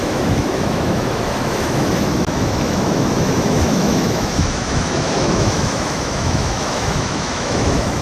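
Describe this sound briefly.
Loud, steady rushing of a flooded whitewater river's rapids, heard up close from a kayak running through them.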